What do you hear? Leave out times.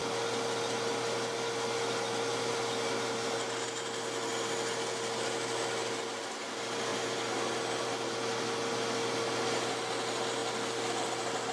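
Benchtop bandsaw running steadily with a constant motor hum and whine, its blade cutting small walnut blocks.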